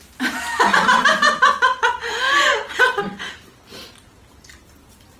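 Women laughing in quick, pulsing bursts for about three seconds, then quiet apart from a few faint clicks.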